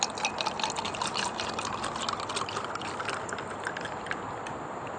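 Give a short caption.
A plastic screw cap is twisted off a bottle with a few clicks.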